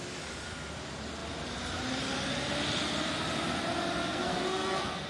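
Konstal 13N tram passing close by: its traction motors and gearing whine, rising in pitch as it gathers speed, over the rumble of its wheels on the rails. The sound is loudest in the middle as the tram goes past and fades near the end.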